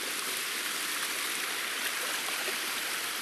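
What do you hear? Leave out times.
Shallow water rushing steadily through a concrete spillway channel, with a few faint splashes of rubber boots wading through it.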